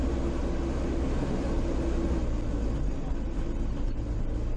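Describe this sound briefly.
Bus engine running and road noise heard inside the cabin while driving, the engine note shifting pitch a few times as the bus changes speed.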